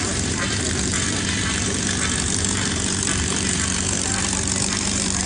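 North American P-51D Mustang's Packard Merlin V-12 engine running at taxi power as the fighter rolls past, a steady, even drone.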